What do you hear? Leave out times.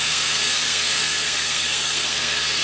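High-pressure water jets blasting a ship's hull to strip barnacles and coatings: a loud, steady hiss, over an engine hum in some stretches. The sound changes abruptly several times.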